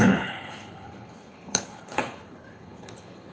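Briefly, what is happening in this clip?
Ceramic poker chips and a hard plastic chip case being handled.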